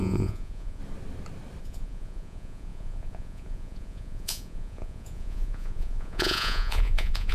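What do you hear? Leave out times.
Typing on a computer keyboard: scattered keystrokes and a single sharp click.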